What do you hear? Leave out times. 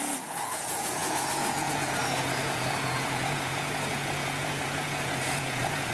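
Duramax turbo-diesel V8 pickup pulling a sled at full throttle.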